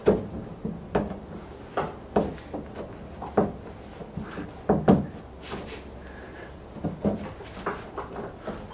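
A Chevy Lumina Z34 hood vent being pressed and worked into a cut opening in a Jeep Cherokee XJ's hood as a trial fit, knocking against the edges of the opening. An irregular series of sharp knocks and clicks.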